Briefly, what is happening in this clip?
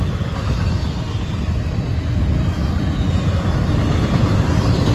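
Union Pacific double-stack intermodal freight train passing close by: a steady, loud rumble of well cars rolling over the rails.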